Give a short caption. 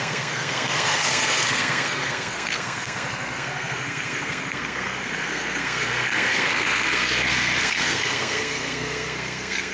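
Street traffic going by.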